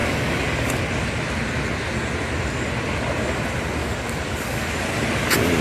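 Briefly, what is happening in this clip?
Steady rush of small waves washing up a flat sandy beach, with a low rumble of wind on the microphone.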